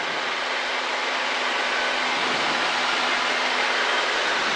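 Cabin noise of a single-engine Mooney climbing out after takeoff: the engine and airflow make a steady rushing drone with a faint low hum, slowly growing a little louder.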